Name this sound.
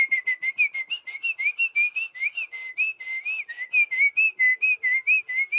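human whistle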